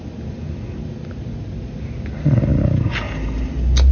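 Low rumbling handling noise with a single sharp click near the end, as the LED-studded panel is turned over in the hand.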